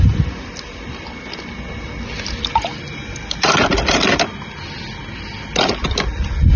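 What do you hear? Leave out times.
Wet toy cars clicking and clattering together as they are handled, in three short bouts.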